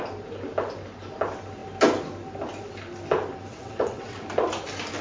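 Chewing and smacking mouthfuls of banana: a run of soft, short mouth smacks about every half second to second, the loudest about two seconds in.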